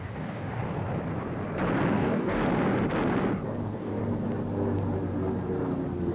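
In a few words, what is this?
sea waves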